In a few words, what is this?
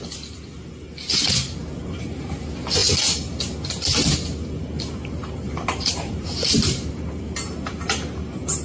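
dog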